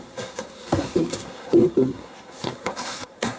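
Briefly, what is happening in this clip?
Unboxing and packaging-handling noises: scattered knocks and thunks with some rustling as a boxed mini-split air conditioner and its packaging are moved about.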